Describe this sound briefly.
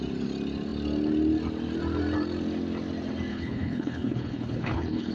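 Motorstar Z250R cafe racer's engine and exhaust running under way.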